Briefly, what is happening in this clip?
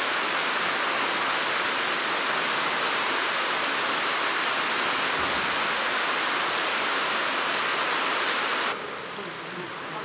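Steady rushing hiss of water in a salmon-farm tank.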